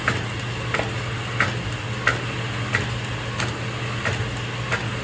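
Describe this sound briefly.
Epson P405-based DTF printer printing on film.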